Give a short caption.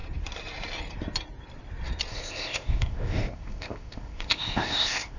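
Via ferrata carabiners clicking and scraping against the steel safety cable as a climber moves along it hand over hand, with scattered sharp metallic clicks and a couple of brief rubbing scrapes over a steady low rumble.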